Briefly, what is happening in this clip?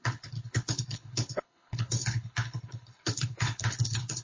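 Typing on a computer keyboard.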